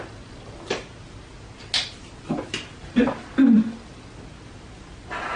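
Felt-tip markers handled on a wooden tabletop: a few sharp clicks and knocks as one is picked from the pile and its cap pulled off, then the marker tip scratching on paper as colouring starts near the end.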